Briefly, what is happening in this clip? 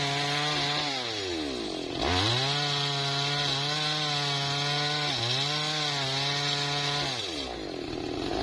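Two-stroke chainsaw cutting a dead, dry teak log.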